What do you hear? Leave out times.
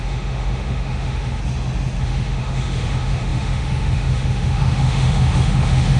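Electric freight locomotive approaching with a steady low hum that builds to a peak as it passes. A long container train follows, rolling by close with continuous rumbling and a string of irregular clacks from the wagon wheels on the rails.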